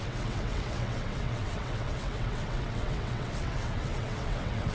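Paper towel rubbed back and forth over a freshly stenciled painted board, wiping and distressing the paint; a faint, scratchy rubbing over a steady low hum.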